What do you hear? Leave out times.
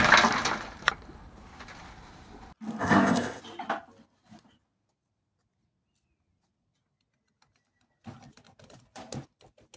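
Dry pruned grapevine canes crackling, snapping and scraping against each other as they are handled and pressed together.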